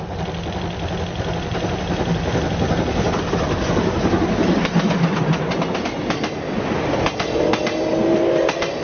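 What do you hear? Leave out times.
C57 180 steam locomotive and its 12-series passenger coaches approaching and passing close, steadily growing louder.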